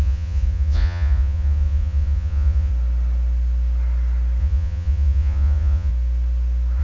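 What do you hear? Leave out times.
Steady low electrical hum with evenly spaced overtones, unchanging throughout.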